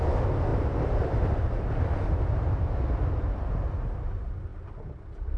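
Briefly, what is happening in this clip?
A car driving on the road: steady tyre and engine rumble.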